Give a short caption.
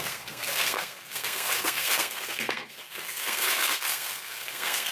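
Bubble wrap crinkling and crackling as hands pull it off a boxed vinyl figure, with irregular sharp clicks throughout.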